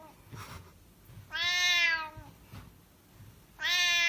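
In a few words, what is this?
cat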